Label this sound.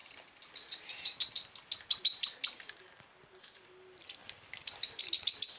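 goldfinch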